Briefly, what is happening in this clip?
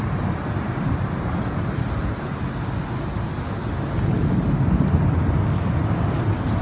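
Steady highway traffic noise from the elevated roadway overhead, a continuous low noise with no breaks.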